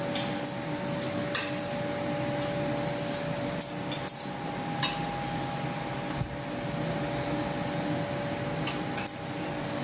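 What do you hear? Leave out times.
Forks and spoons clinking and scraping against ceramic plates as two people eat, many short clinks scattered throughout, over a steady mechanical hum with a few held tones.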